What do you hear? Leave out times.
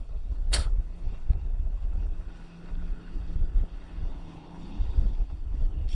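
Wind buffeting the microphone in uneven gusts aboard a small fishing boat.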